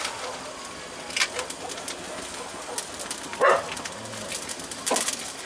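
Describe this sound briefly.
A plucked chicken singed over an open wood fire.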